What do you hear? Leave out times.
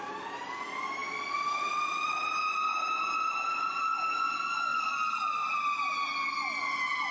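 Fire truck sirens responding.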